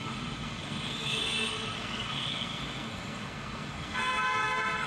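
Vehicle horns honking in congested road traffic, heard from inside a car over the steady rumble of traffic: faint toots in the first couple of seconds, then one loud horn blast of about a second near the end.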